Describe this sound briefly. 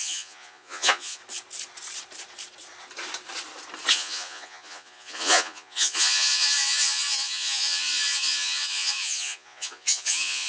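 Angle grinder grinding along the sawn edge of a steel plate in repeated passes. The harsh grinding noise comes and goes, with the motor's steady whine left in the short gaps between passes.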